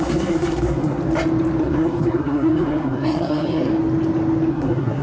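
Tap water running as hands are washed under it, with a brief splash about three seconds in. A steady hum runs under the water.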